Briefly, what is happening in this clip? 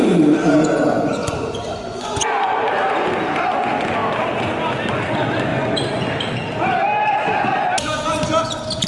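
Live court sound in a big gym: a basketball bouncing on the hardwood floor in sharp repeated thuds, with short squeaks and voices echoing in the hall. The sound changes abruptly a few times where the footage is cut.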